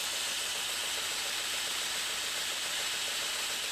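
Radius Master belt grinder running a fine ceramic belt over a small curved wheel, with a steel travisher blade's bevel pressed against it: a steady grinding hiss. This is the final bevel being ground until a burr forms along the cutting edge.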